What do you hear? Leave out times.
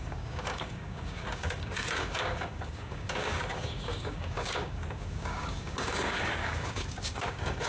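Irregular plastic clicks and knocks as the scanner lid and document-feeder tray of an HP Color LaserJet Pro MFP M277fw laser printer are lifted, pressed and handled, over a steady low hum.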